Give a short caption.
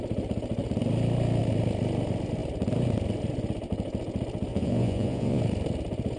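Yamaha WR450F's single-cylinder four-stroke engine running under way on a dirt bike, its revs rising and falling with the throttle.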